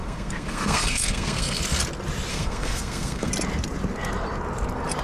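Scuffing and rustling of a climber's hands, clothing and body jamming against granite inside a crack, with a low rumble of handling on the body-mounted camera. The scuffs are loudest between about a half and two seconds in, and a sharp click comes near the end, likely the climbing rack on the harness.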